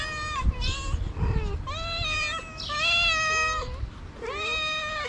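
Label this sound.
cat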